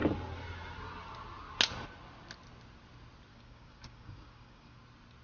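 A few light, sharp metal clicks, the loudest about two seconds in and fainter ones later, as a steel tension ring is pried and pushed around a round-head ratchet's head with a pick tool.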